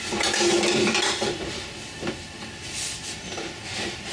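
Thin aluminium aircraft sheet-metal skin being handled and turned over, with a cluster of light rattles and clicks about a second in and a few softer knocks after.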